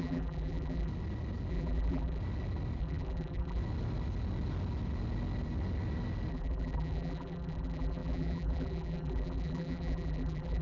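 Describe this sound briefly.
Steady low rumble of a warship's engines under way.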